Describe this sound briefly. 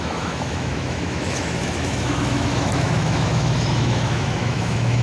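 Street traffic.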